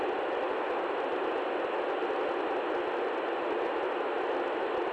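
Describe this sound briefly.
Steady hiss of a Yaesu FT-897D's FM receiver with the squelch open and no signal coming in on the ISS downlink, thin and without bass like noise through a radio's speaker. It is the dead air between the astronaut's answers, when the space station is not transmitting.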